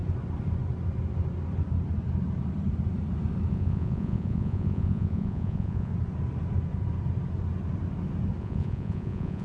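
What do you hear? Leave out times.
Mack AC six-cylinder diesel of a 2006 Mack Vision CXN613 truck, running steadily as a low drone heard from inside the cab while driving, with road and wind noise.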